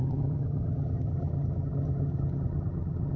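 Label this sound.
car engine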